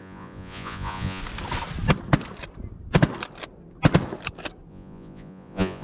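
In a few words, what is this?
shotgun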